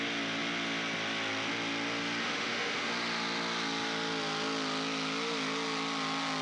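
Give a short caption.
Modified four-wheel-drive pulling truck's engine at full throttle, pulling the sled.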